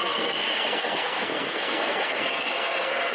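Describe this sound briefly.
London Overground Class 378 electric multiple unit passing close by: electric traction motors whining in steady high tones over the rumble of the wheels, with clicks as the wheels cross rail joints.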